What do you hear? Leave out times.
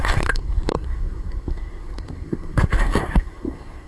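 Muffled underwater noise through a camera's waterproof housing.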